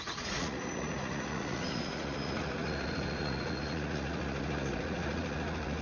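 Bus engine idling steadily, a low even hum that comes up under half a second in.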